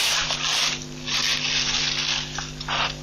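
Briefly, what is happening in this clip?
Steady electrical hum on the webcam's audio line, broken by about half a dozen irregular bursts of rushing, crackling noise.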